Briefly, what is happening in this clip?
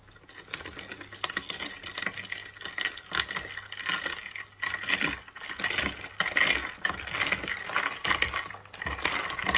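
Long metal spoon stirring whipped coffee foam down into iced milk in a tall glass, rattling and clinking against the glass and ice cubes in quick irregular clicks.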